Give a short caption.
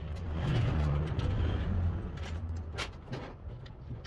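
Scattered light metal clicks and knocks of washers and bolts being handled while the engine mounts are fitted, over a steady low rumble.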